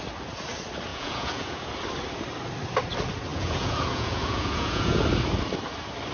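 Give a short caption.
Vehicle engine running at a steady pitch while travelling through city traffic.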